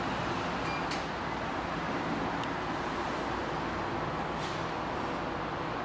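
Elevator car travelling in its shaft: a steady rumbling hum with a low drone from the machinery, and a few light clicks along the way.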